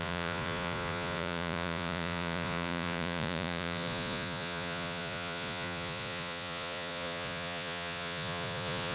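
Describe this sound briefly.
Volvo BM 810 tractor's diesel engine running hard under full load as it drags a weight-transfer pulling sled, a steady, loud engine note held through the pull.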